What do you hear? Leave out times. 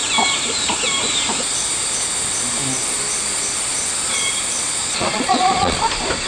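Farmyard ambience.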